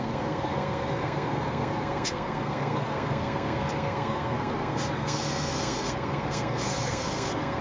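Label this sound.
air compressor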